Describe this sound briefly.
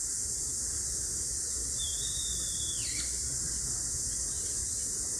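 Steady high-pitched hiss.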